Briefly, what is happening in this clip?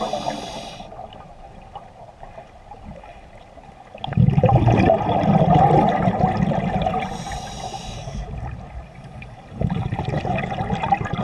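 Scuba regulator breathing underwater.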